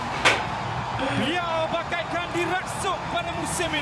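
Football match broadcast commentary: a commentator's voice talking over the goal replay, with one sharp knock about half a second in.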